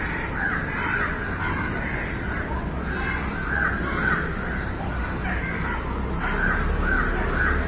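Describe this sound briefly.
Repeated harsh caws from birds in the background.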